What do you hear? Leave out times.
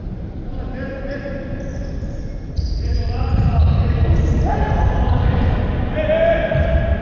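Futsal being played in an echoing indoor sports hall.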